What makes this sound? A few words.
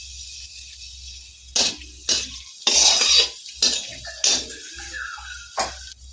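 stirring pan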